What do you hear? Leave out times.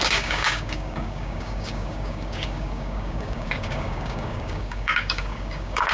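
Kitchen food-prep handling sounds.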